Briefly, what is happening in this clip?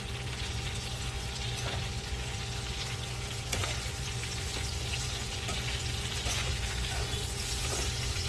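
Whole shrimp sizzling steadily in hot oil in a pan, with a metal spatula scraping and clicking against the pan as they are turned.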